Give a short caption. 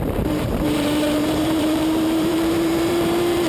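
Reynard Inverter sports-racing car's engine at racing speed, heard from the cockpit: it pulls hard, rising in pitch.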